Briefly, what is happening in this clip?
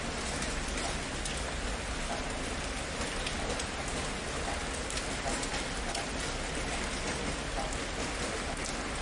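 Heavy rain falling steadily: a dense, even hiss with many individual drops ticking on a hard surface.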